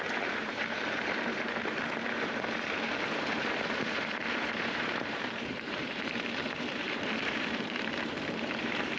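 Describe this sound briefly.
Bicycle tyres crunching over a gravel road while riding, a loud, steady rushing noise picked up by a handlebar-mounted camera.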